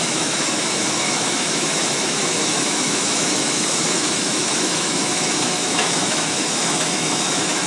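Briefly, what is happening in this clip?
Heidelberg GTO 52 five-colour sheetfed offset press running.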